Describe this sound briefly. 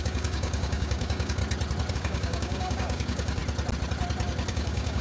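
Small boat engine running steadily, with a fast, even chugging beat.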